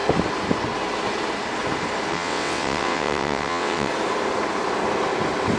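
Large 6 kV electric bucket-wheel sand excavator running as it loads sand into railway wagons: a steady machinery rumble and rush, with a couple of short knocks about half a second and half a second in.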